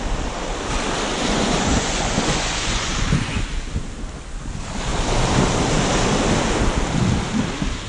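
Small waves breaking and washing up a gravel-and-shell beach, with wind buffeting the microphone. The wash eases about halfway, then the next wave comes in.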